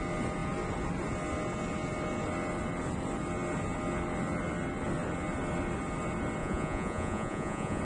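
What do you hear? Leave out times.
Yamaha 40 hp outboard motor driving a speedboat at steady speed, heard from aboard: a steady engine drone with a whine that holds one pitch, over the rush of water and wind buffeting the microphone.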